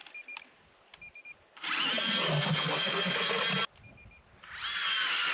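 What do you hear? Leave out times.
Electric ice auger drilling through lake ice.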